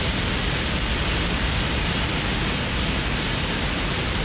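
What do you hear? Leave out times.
Fireworks and firecrackers packed on a ceremonial cart going off in a loud, continuous barrage of crackling bangs that lasts throughout.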